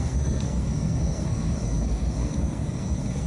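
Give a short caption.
Outdoor ambience.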